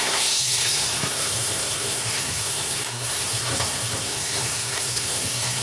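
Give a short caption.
Steady hiss from the firebox of a Crown Metal Products 4-4-0 steam locomotive being fired, with a few short metallic clinks from the fire rake.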